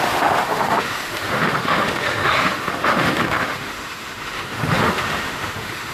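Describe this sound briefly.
A small brush-cutter engine fitted to a bicycle runs as the bike rides along the road.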